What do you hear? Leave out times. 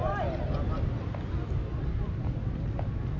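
Wind rumbling on the microphone over outdoor ambience of distant voices and traffic.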